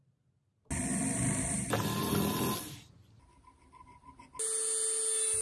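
A jeweller's rotary tool spinning a rubber polishing wheel against a silver diamond ring: a steady high whine lasting about two seconds that starts abruptly past the middle and cuts off near the end. Earlier, about half a second in, a loud harsh noise runs for about two seconds.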